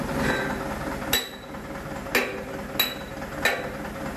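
A hammer striking metal four times, about a second or less apart, each blow ringing briefly. A steady engine hum runs underneath.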